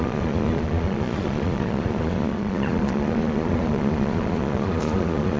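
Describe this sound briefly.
Ship diesel engines running with a steady low drone and a constant hum that does not change pitch.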